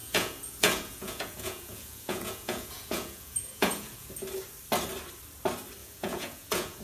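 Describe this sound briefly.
Onions and tomatoes sizzling in butter in a flat frying pan, with a spatula scraping and tapping against the pan as they are stirred.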